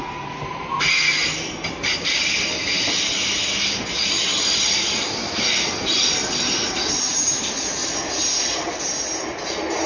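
Passenger train passing on a tight curve, its wheels squealing in several high, steady tones from about half a second in, over the rumble and clatter of wheels on the rails.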